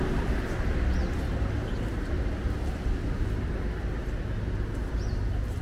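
City street ambience: a steady low rumble of traffic, with a couple of faint, short, high chirps.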